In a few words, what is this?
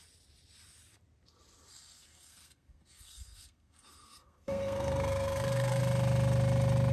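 buffing machine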